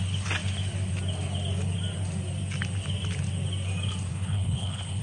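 Outdoor ambience: a steady low hum with insects buzzing high and constant, and a few short clicks, two of them in the first half second.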